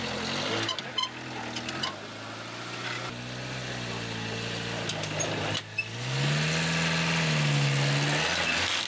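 Off-road 4x4's engine working over rough ground, its revs rising and falling, with a long higher rev about two-thirds of the way in. A few sharp clicks are heard along the way.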